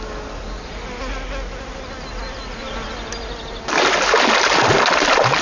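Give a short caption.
A hooked brook trout thrashing at the water's surface in the shallows, in two spells of splashing.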